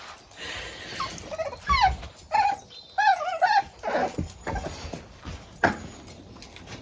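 Young puppies whimpering in short, wavering high-pitched whines, with a few soft thumps as they scramble and tussle on the step.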